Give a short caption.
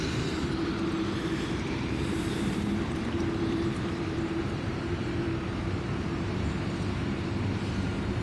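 A steady motor drone whose pitch sags slightly and slowly rises again, over a constant rough noise.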